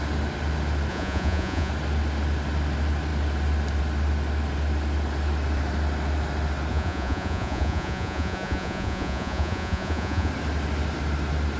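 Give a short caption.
A standing diesel passenger train idling: a steady, loud low hum from its engines, with faint steady higher tones on top.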